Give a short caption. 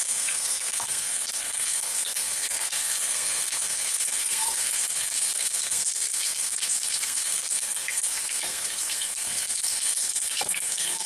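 Onion patties frying in hot oil in a pan: a steady sizzle full of fine crackling and spitting. A few soft knocks sound as the patties are turned with a spatula and fork.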